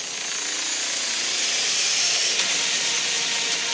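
A fishing reel on a heavy surfcasting rod being cranked to wind in line under load, a continuous rubbing whirr over a hiss of wind and surf.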